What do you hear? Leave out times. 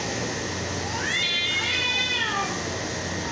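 Two cats yowling at each other in a face-to-face standoff, the threat calls that come before a cat fight. Three long, wavering calls rise and fall in pitch, the third the longest and loudest, over a steady hiss.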